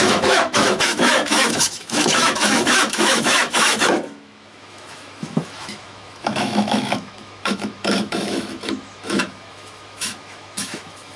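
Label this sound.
hand saw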